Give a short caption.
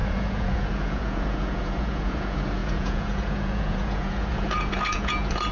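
Steady low electrical hum.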